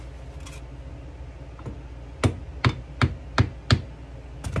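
Five sharp wooden knocks about 0.4 s apart, then two more in quick succession near the end: hands working the freshly glued joint of a chair leg held in a pipe clamp on a wooden workbench.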